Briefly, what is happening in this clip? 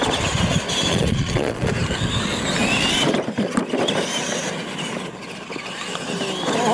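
Two electric R/C monster trucks launching and racing on a dirt track. Their motors whine, rising and falling with the throttle, and their tires scrabble on loose dirt.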